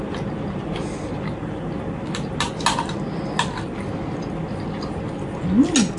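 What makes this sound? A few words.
cutlery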